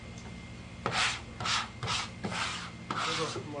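Scraping strokes across a plastic cutting board, about five in quick succession, clearing off fish scraps after filleting.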